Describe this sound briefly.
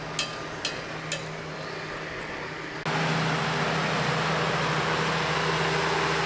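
An Oxbo self-propelled sprayer running as it drives across the yard, its engine and cooling fan making a loud steady rushing noise over a low hum; the fan noise is described as noisy.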